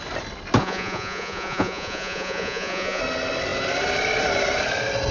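Traxxas TRX-4 Sport 1/10-scale RC crawler's electric motor and gear drive whining, wavering in pitch and growing louder, after two sharp knocks about a second and one and a half seconds in.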